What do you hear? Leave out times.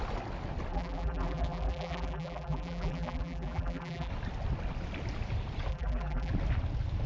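Steady wind buffeting the microphone over the wash of open water.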